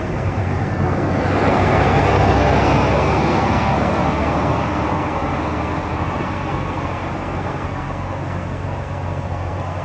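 Light single-engine piston airplane engine running at low power across the airfield, a steady drone that swells louder about one and a half seconds in and then fades back down.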